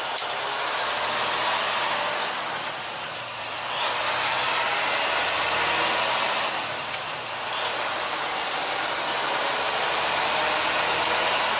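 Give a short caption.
Semi truck driving on a wet road, heard inside the cab.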